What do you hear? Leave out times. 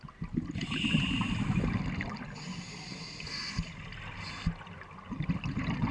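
Scuba breathing through a regulator underwater. A hissing inhale alternates with a rumbling gush of exhaled bubbles, about five breaths in a slow, even rhythm.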